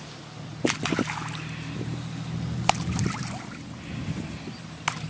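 Water splashing and sloshing in a canal as bait is scattered onto the surface and fish stir, with several sharp small splashes over a steady low hum.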